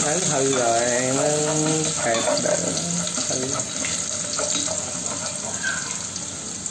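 Steady hiss of food cooking on a gas stove while wooden chopsticks stir a pot of crab broth. A person's voice talks briefly near the start.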